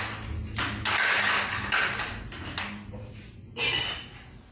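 A cocktail shaker and bar utensils being handled on a kitchen counter: a few short clinks and scrapes spread over the seconds, one of them a sharp click.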